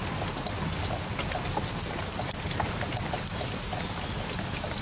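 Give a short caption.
Rain.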